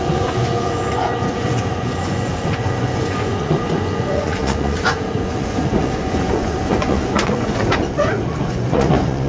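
Inside the cabin of a JR Kyushu 883 series electric express train as it pulls away from a station. A steady low rumble of the wheels on the rails runs under several steady whining tones that fade out about two thirds of the way through. Scattered clacks over rail joints and points come from the middle onward.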